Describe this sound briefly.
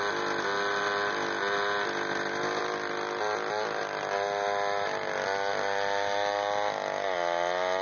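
1957 David Bradley two-stroke chainsaw running hard while ripping lengthwise through a large log.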